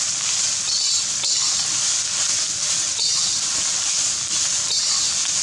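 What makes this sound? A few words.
stir-frying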